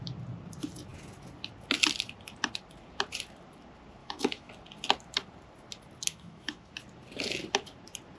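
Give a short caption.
Young sparrows pecking and cracking seed at a feeding spot: a steady scatter of sharp irregular clicks and taps, with a few short rustling flurries. No calls.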